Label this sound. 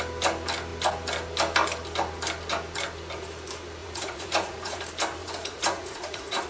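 hydraulic press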